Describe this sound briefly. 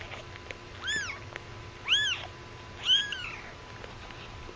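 A newborn kitten mewing.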